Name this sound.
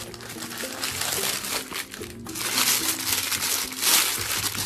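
plastic bag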